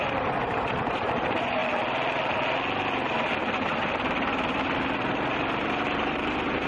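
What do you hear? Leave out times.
Yamaha XT250's single-cylinder four-stroke engine running at cruising speed, heard through a dense rush of wind and road noise.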